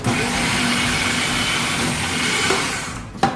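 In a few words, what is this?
food processor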